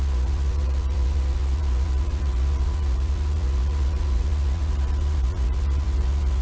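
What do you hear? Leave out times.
Steady tape hiss with a low mains hum from playback of a 7-inch reel-to-reel tape, with no programme audible. A faint steady high tone runs through it.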